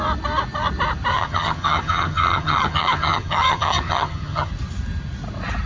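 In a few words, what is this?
chicken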